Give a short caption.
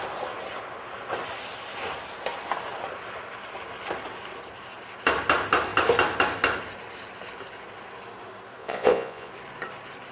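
Chicken curry sizzling in oil in a pot.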